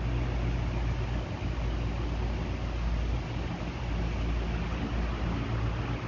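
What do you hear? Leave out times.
Portable air cooler's fan running: a steady whooshing hiss over a low hum.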